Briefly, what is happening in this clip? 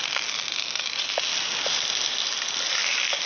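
Lamb cutlets sizzling steadily as they fry in hot oil in a pan, with small spits and pops and the scrape of a wooden spatula turning them.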